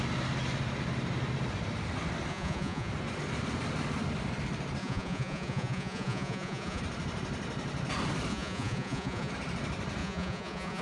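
Small gasoline engines of rental go-karts running, a steady engine hum whose pitch shifts up and down in steps, with a short rising sound about seven and a half seconds in.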